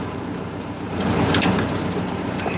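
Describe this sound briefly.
T-40AM tractor's diesel engine idling steadily.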